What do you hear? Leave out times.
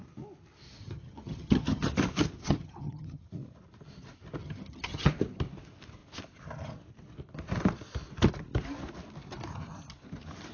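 French bulldog ripping and biting a corrugated cardboard box.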